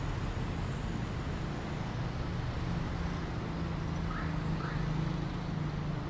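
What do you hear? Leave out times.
City street traffic: a steady low hum of vehicle engines.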